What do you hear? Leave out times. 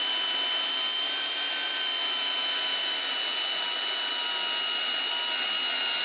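Hougen HMD130 magnetic drill's motor running under load as its annular cutter drills upside down through steel.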